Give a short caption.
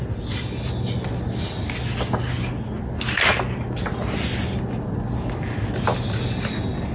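Paper pages of a paperback photobook being handled and turned: soft rustling.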